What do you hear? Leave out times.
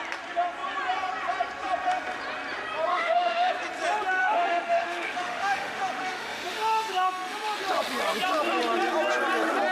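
Voices calling out and talking throughout, with crowd noise behind them.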